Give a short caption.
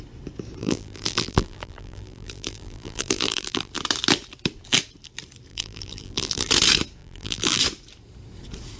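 Scissors cutting the packing tape on a cardboard box and the cardboard being handled and pulled open: an irregular string of sharp snips, scrapes and rustles, over a steady low background hum.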